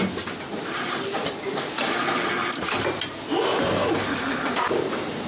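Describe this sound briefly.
Factory machinery on a condenser core assembly line running, with frequent metallic clicks and clanks and several bursts of hiss.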